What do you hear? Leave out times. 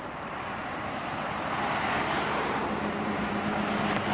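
Motorway traffic passing below: a steady rush of tyres and engines from lorries, vans and cars.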